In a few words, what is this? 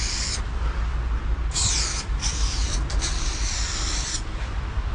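spray paint can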